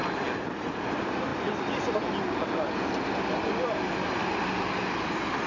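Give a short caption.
A column of KrAZ army trucks driving past, one towing an artillery gun, with a steady din of diesel engines and tyres on the road. Voices can be heard under it.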